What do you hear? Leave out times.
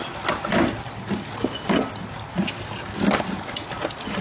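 Australian Cattle Dog mix puppy crunching dry kibble from a bowl.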